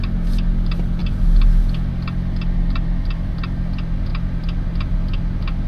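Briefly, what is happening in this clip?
Jeep engine and road rumble while driving, settling quieter and steadier as it comes to a stop.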